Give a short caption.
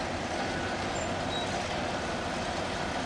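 Heavy diesel crawler sideboom tractors running steadily at a derailment cleanup site.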